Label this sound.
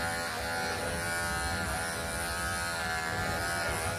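hair clippers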